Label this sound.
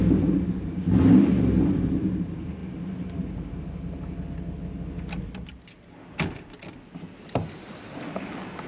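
pickup engine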